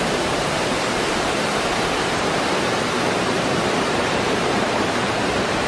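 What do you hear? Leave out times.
Ocean surf: a steady, loud rushing sound of breaking waves that starts suddenly and holds level, with no rise and fall of single waves.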